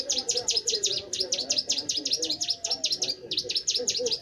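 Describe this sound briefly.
Young prenjak gunung (a prinia) singing vigorously in a cage.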